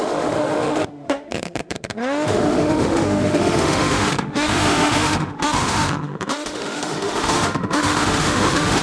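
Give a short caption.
Car engine held steady at high revs during a takeover stunt.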